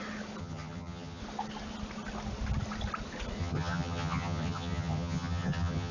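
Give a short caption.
Lake water lapping and trickling, with irregular low slaps and small drips over a steady low hum.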